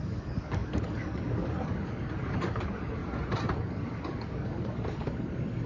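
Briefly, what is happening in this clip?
A narrow gauge passenger train running along the track: a steady low rumble of the carriages, with a few sharp clicks at uneven intervals from the wheels over the rail joints.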